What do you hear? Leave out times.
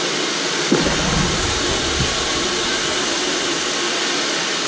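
Ol49 steam locomotive standing with a steady hiss of escaping steam, and voices murmuring in the background.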